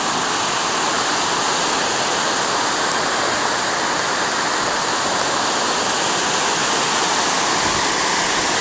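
Steady rushing of a small rainforest waterfall and the stream tumbling over rocks below it.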